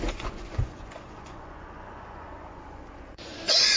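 Steady road and engine noise of a car heard from inside the cabin, with a few knocks in the first second and a sudden, louder burst of noise near the end.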